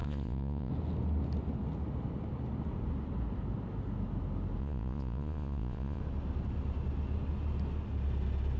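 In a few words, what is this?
e-bike motor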